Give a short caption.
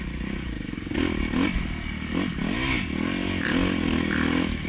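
Dirt bike engine being ridden on a trail, revving up and down with the throttle, with occasional knocks and rattles from the bike over rough ground.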